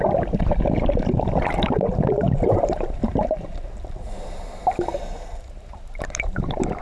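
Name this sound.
bubbles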